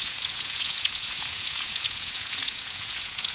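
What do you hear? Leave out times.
Conecuh smoked sausages sizzling steadily in a cast iron skillet over a campfire, with many small spattering pops.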